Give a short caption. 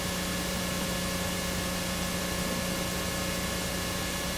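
Steady hiss with a constant electrical hum and no other sounds: recording noise, with nothing from the scene audible.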